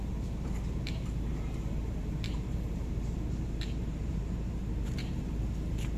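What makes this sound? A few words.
clicks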